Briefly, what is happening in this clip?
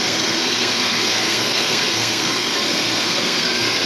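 Jalebis deep-frying in a wide wok of hot oil: a loud, steady sizzling hiss, with a couple of faint clicks.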